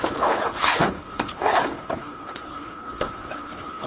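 Scattered clicks, light knocks and a few short scrapes as the metal parts of a 4L80E transmission's valve body are handled and picked apart on a workbench. A faint steady high tone sits under them.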